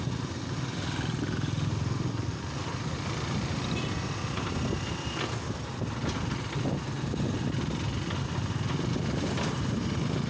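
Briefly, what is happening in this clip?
Motorcycle with a sidecar running along a road.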